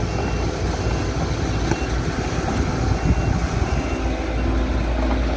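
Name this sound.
construction machine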